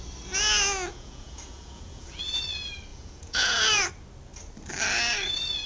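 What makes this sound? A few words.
cat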